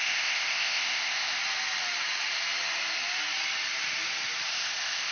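Electric angle grinder converted into a small chainsaw with a bar-and-chain attachment, running steadily while it cuts through thin branches; its motor pitch dips briefly a few times under load.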